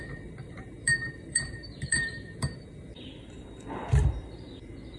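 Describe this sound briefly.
Ingredients and water being poured into a plastic blender jar with handling clicks and knocks.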